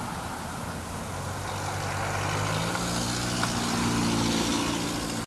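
A motor vehicle's engine running close by over a steady rumble of traffic-like noise. The engine note climbs in pitch and grows louder from about one and a half seconds in, as the vehicle accelerates. The sound cuts off abruptly near the end.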